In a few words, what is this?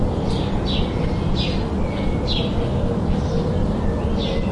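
bird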